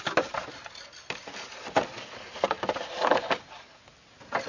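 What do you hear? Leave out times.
Hollow bamboo poles and split bamboo halves knocking and clattering against each other as they are handled and stacked. The knocks come in irregular clusters with short pauses between.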